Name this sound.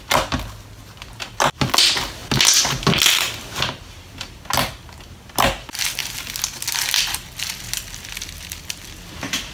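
slime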